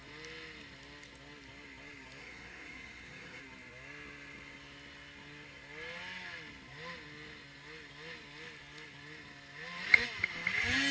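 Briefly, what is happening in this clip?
Ski-Doo Freeride 800 snowmobile's two-stroke engine running at low throttle with its pitch wavering.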